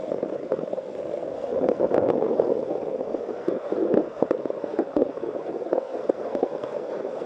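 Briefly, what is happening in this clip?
Wind buffeting the microphone of a camera on a moving motorcycle in the rain, a steady rough rumble broken by frequent small crackles and pops as raindrops strike the camera.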